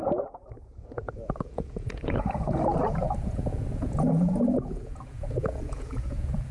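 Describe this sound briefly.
Water noise picked up by an underwater camera's microphone: a steady low rumble with irregular muffled gurgling bursts.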